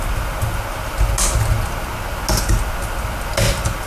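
Typing on a computer keyboard: a few separate keystrokes, three of them sharper clicks about a second apart.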